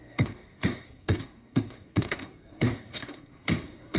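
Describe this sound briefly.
Knife chopping down again and again on the broken remains of a wireless mouse.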